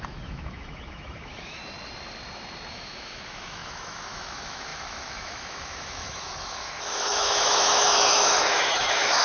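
Corded electric hedge trimmer starting up with a rising whine and then running steadily. About six and a half seconds in it gets much louder and rougher as the blades cut into a conifer shrub.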